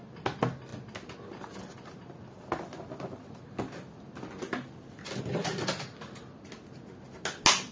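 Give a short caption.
Irregular sharp clicks, taps and knocks of hard plastic and metal as a ThinkPad W540 laptop is shut, turned over and its open RAM bay worked on by hand, with memory modules being handled.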